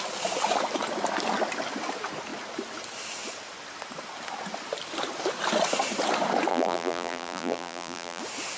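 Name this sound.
water lapping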